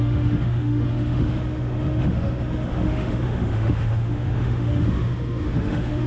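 Racing speedboat's engine running at a steady pitch, heard from on board, with wind buffeting the microphone and water rushing past the hull.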